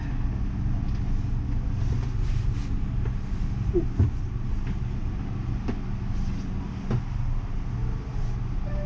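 Running noise heard inside a rubber-tyred Siemens VAL 208 light rail car: a steady low rumble with a faint hum, and a few light knocks and rattles.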